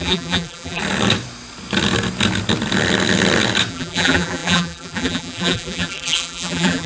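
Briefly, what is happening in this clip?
Rotary tool with a small cutting bit grinding into a briar pipe bowl to texture it, pressed hard in short, uneven passes.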